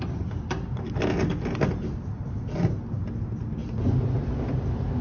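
Metal clicks and scraping as a T-handle lock is turned in the door of a Dixie Narco 501e vending machine and the door is pulled open, with the sharpest knocks about two and three seconds in. A steady low hum sets in about four seconds in.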